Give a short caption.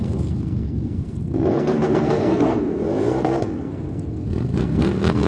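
A group of motorcycles riding and revving together, several engines overlapping, their pitch rising and falling as they swell and fade.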